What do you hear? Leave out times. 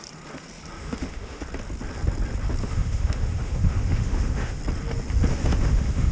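Mountain bike riding off-road.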